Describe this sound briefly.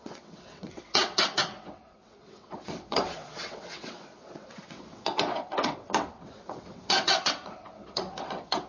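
Ratchet wrench clicking in repeated short bursts as the rear axle's mounting bolt is unscrewed.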